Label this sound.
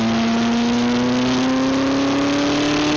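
vehicle engine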